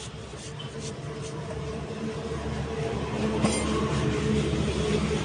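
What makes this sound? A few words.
vehicle engine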